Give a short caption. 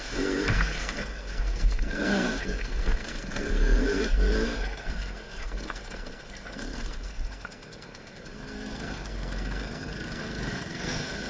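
KTM two-stroke enduro motorcycle engine running at low speed over rocks.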